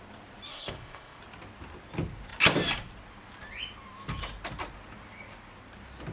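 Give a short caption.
A HiKOKI NR3665DA 36 V battery-powered, gasless metal connector nailer firing nails through a steel hurricane tie into timber framing.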